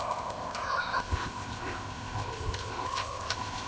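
A black bear bawling in distress while a grizzly mauls it. About a second in there is a short, high, meow-like cry that dips and rises in pitch, and a fainter rising whine follows later.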